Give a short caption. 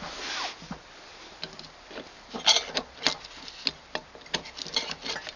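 Irregular clicks, clinks and rustling of camping cookware, utensils and gear being handled by hand.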